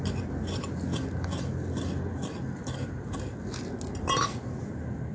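Small hand hoe chopping and scraping into dry, stony soil: a quick, irregular run of crunchy strikes. About three-quarters through comes one louder knock that rings briefly.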